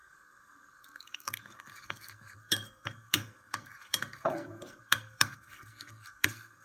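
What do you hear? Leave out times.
Metal spoon stirring a thick gram-flour spice batter in a white ceramic bowl, clinking and scraping against the bowl in quick, irregular taps.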